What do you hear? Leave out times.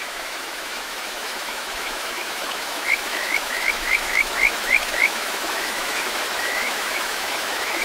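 Mountain-stream ambience recording.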